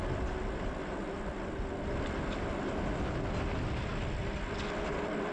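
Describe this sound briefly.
Riding noise from an electric bike.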